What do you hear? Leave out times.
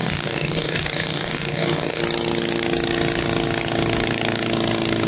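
Hummel UltraCruiser ultralight's engine and propeller making a steady drone as the aircraft flies past overhead.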